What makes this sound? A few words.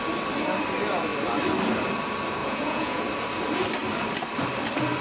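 paper straw machine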